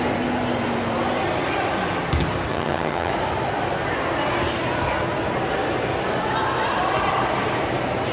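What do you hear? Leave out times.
Steady hubbub of voices from spectators and players in a school gymnasium.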